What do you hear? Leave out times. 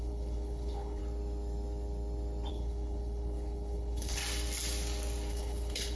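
Kitchen utensils clinking and knocking against a frying pan and dishes while egg-dipped bread is cooked.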